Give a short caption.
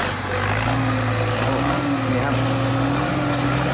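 Ten-wheel dump truck's diesel engine held at a steady raised speed to work the hydraulic hoist as the bed tips up, with the rock load sliding out and pouring onto the ground.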